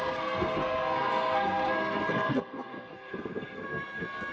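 A freight locomotive's horn chord and the grade crossing's warning bell sound over the noise of the passing train. The horn and most of the train noise stop abruptly about two and a half seconds in, leaving a single high bell tone that runs on until near the end.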